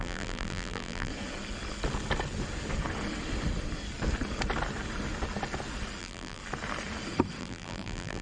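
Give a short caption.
Mountain bike riding over a dirt trail: tyre noise and scattered rattling clicks from the bike, with wind buffeting the microphone.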